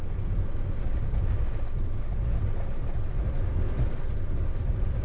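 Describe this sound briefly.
Locomotive running light, heard from inside its cab: a steady, loud low rumble of the drive and wheels on the rails, with a faint steady high tone above it.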